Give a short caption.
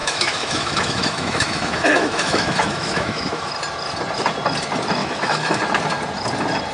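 Metal clanks and knocks from a railroad motorcar's wheels and frame as it is rolled down an aluminium trailer ramp onto the rails and pushed by hand.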